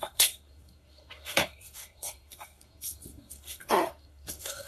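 Clinks and knocks of a stainless steel soup pot and the metal ladle in it as the pot is lifted off the stove and set down on a wooden table. A sharp clank about half a second in is the loudest; more knocks come around a second and a half and four seconds in, with lighter ticks between.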